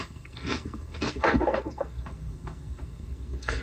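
A man biting into a fish stick dipped in tartar sauce and chewing it. The chews are faint and irregularly spaced.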